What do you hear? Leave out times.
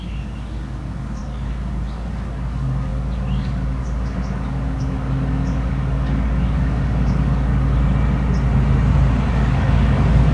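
A motor engine running steadily and growing louder throughout as it approaches, with faint short chirps high above it.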